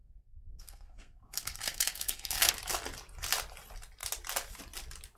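Foil wrapper of a Panini Select football card pack being torn open and crinkled by hand, in irregular crackling spells starting about a second in.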